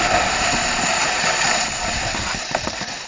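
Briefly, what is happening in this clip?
Handling noise picked up by the camera carried on a model rocket: a gloved hand grips and rubs the rocket body as it is set on the launch rod.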